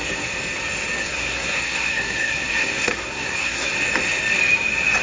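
A few faint clicks and taps from hands working at the inverter coolant pump's fittings and hoses behind the headlight, over a steady high-pitched whine.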